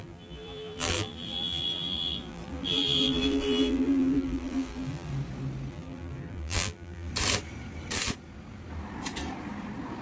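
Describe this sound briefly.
Arc welder striking a series of short tack welds on steel square tubing.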